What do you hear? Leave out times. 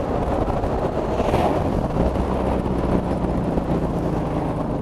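Boom trike engine heard from the rider's seat.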